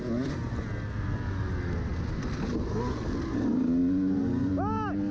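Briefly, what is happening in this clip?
Dirt bike engine running under throttle on a rough trail, its pitch rising and falling as the rider opens and closes the throttle through the turns.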